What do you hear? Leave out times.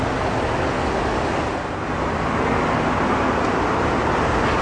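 Steady outdoor traffic rumble and hiss.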